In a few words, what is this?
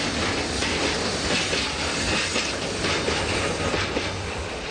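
freight train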